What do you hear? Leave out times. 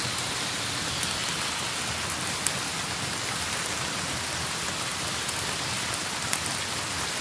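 Steady rain hiss mixed with a crackling wood fire, with a few sharp pops standing out at irregular moments.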